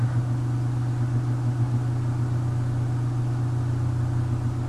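A steady low hum that does not change.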